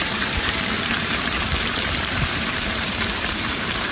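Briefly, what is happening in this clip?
Ribs and sliced onions sizzling steadily in a hot kazan, a constant frying hiss.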